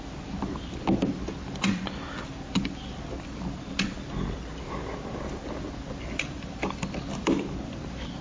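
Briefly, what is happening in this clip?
A utility knife cutting and prying at glued parts on an inverter's circuit board: a handful of brief, sharp clicks and snaps at uneven intervals.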